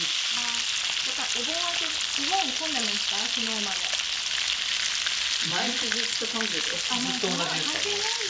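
Olive oil sizzling and spattering steadily in a cast-iron skillet of eel ajillo over a charcoal fire, with small crackling pops.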